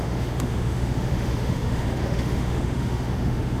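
Houseboat's engine running steadily underway, a constant low hum, with wind buffeting the microphone and the rush of water around the hull. A voice comes in right at the end.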